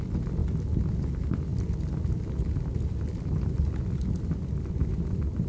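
Fireplace fire burning, with a steady low rumble of flame and frequent small crackles and pops.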